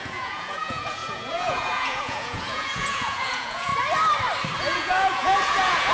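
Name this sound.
basketball game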